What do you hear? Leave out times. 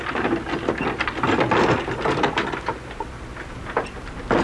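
Wooden horse-drawn cart rattling and knocking as a horse pulls it off.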